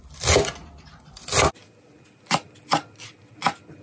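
A wide cleaver chopping fresh coriander leaves on a wooden cutting board: about five separate chops, unevenly spaced.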